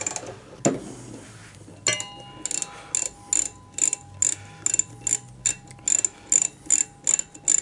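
Ratchet wrench clicking in a steady run, about three clicks a second, as the bolt holding a washing machine's drum pulley is unscrewed. A single knock comes just under a second in.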